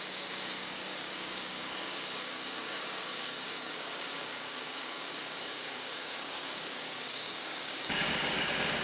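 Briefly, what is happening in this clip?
Homemade bandsaw sawmill with a 22-horsepower V-twin engine.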